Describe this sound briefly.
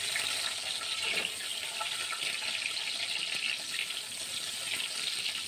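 Hard-boiled eggs sizzling loudly in hot oil in an aluminium pan as they are turned with a spatula.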